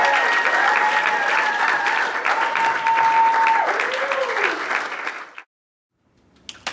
Various Theatre Applause
Various medium sized audience applauses.
applause, clapping